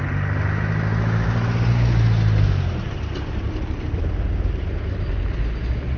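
Sofia tram T8K-503 running along the track: rolling noise with a low motor hum that swells for a couple of seconds and drops off about two and a half seconds in.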